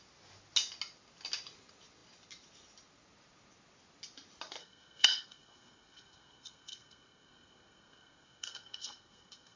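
Plastic clicks and clatters of a microphone shock mount being handled: a few sharp clicks near the start, a louder cluster about five seconds in, and a few more near the end.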